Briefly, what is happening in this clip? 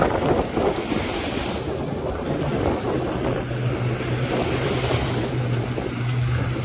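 Surf washing onto the beach, with wind rushing over the microphone.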